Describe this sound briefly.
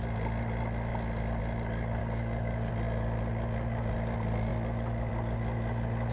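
Heavy diesel engine of road-building machinery running steadily, its note shifting slightly a couple of times.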